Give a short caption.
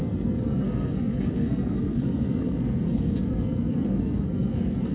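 Steady low rumble inside an airliner cabin, its engines idling while the aircraft stands still on the ground. The noise holds at one level throughout.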